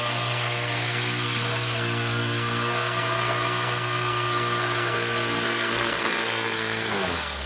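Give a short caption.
Small engine of a walk-behind power screed running steadily at constant speed as the screed is drawn across wet concrete.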